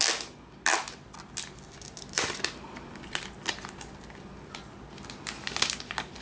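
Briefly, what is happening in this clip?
Plastic shrink-wrap crinkling and crackling as it is handled and peeled off a cardboard Blu-ray box.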